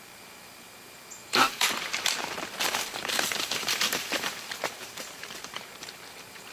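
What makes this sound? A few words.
bow shot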